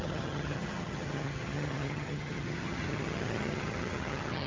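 Steady street noise of road traffic and running engines, with a low engine hum under an even wash of noise. The sound shifts slightly about four and a half seconds in.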